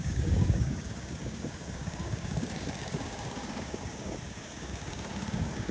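Go-kart engines running as karts lap the track, a steady low engine drone that swells louder for a moment near the start.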